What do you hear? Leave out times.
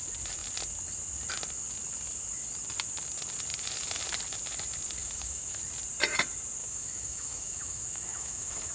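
Steady high-pitched chorus of insects, crickets or cicadas, with scattered short knocks and clicks.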